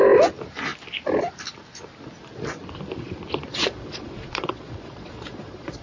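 A cat's loud meow at the start, then a shorter, quieter mew about a second in, followed by scattered soft clicks.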